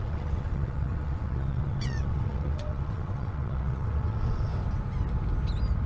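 A gull gives a short falling cry about one and a half seconds in and another near the end, over a steady low rumble.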